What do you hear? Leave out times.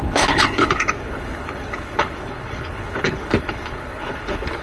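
Metal hurricane oil lanterns being handled: scattered clinks and clicks from their wire frames, bails and globe levers.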